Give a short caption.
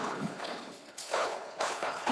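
Metal drywall taping knives clinking and scraping against mud pans and the board as joint compound is loaded and spread, in irregular sharp clinks with a short ring.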